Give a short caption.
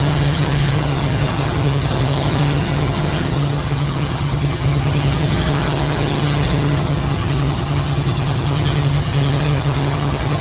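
1974 Honda TL125 trials motorcycle's single-cylinder four-stroke engine running at low speed while ridden slowly in tight turns, a steady chugging with small changes of throttle.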